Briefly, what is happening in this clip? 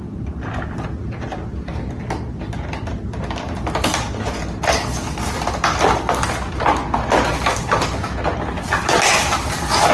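A cardboard box of toy cars being pried and torn open by hand: irregular crackling, scraping and tearing.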